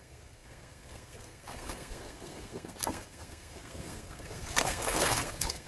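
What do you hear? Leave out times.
Wind rumbling on the microphone beside a shallow stream, with water splashing and a few sharp knocks as a man wades and handles a large stone in the water.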